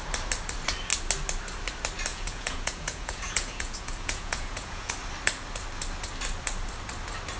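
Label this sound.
clicks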